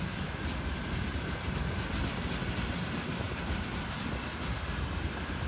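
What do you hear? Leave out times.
VL11M three-section electric locomotive hauling a freight train past at speed.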